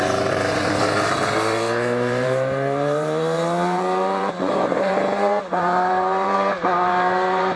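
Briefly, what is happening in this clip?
A Honda VFR1200F's 76° V-4 engine pulls hard and grows louder, the pitch dropping with an upshift and climbing again. After a cut, a Honda RC30/RC45-type 90° V-4 with a 360° crank, the 'droner' sound, revs hard on a race track through a quick run of upshifts.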